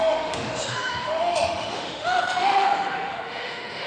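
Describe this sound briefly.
Basketball dribbling on a hardwood gym floor during live play, with voices calling out across a large gym.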